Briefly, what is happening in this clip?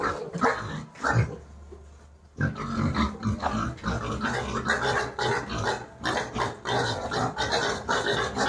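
Piglets squealing and grunting almost continuously.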